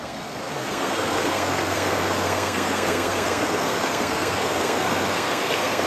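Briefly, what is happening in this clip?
Shallow rocky mountain stream running over stones: a steady rushing wash of water.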